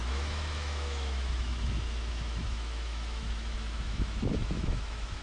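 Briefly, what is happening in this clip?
2007 Nissan Altima's 2.5-litre four-cylinder engine being started.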